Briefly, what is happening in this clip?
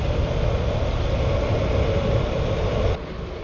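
Wind buffeting the microphone of a camera on a moving road bike, with road and tyre noise.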